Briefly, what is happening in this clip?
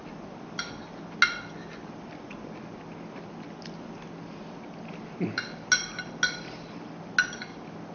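Cutlery clinking against a plate, about eight sharp ringing clinks spaced irregularly, over a low steady hum.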